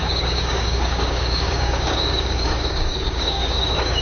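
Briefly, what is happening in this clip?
Large crawler bulldozer's diesel engine running steadily under load, with a steady high-pitched squeal over it.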